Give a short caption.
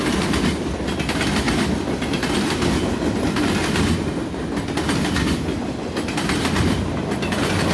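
Freight cars rolling past close by: a steady rumble, with the wheels clacking over the track again and again.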